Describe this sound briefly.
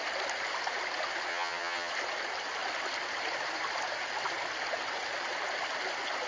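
Shallow mountain runoff swollen by heavy monsoon rain, rushing fast over pebbles and gravel: a steady, even splashing water sound, mostly high and bright with little low rumble.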